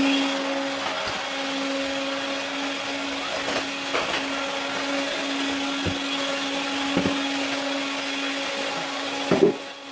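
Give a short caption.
Plastic parts of a cordless vacuum's floor nozzle clicking and snapping as they are handled.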